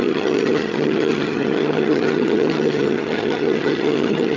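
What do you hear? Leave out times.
Freight train wagons rolling past in a steady rumble, with scattered clicks of wheels over rail joints.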